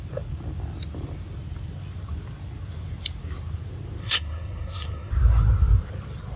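Outdoor ambience with a steady low rumble, a few faint ticks, and one sharp click a little over four seconds in. A short, louder low rumble follows between five and six seconds in.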